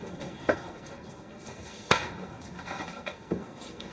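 Three sharp knocks or clinks, the loudest about two seconds in, over a faint background.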